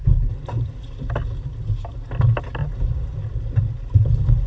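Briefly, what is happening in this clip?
Low rumble of wind on the microphone aboard a small boat rocking at sea, with water lapping the hull and scattered knocks from handling fish and gear.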